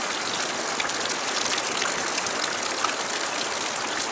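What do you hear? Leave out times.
Fast stream water rushing and churning white through a narrow rock channel, a steady gush.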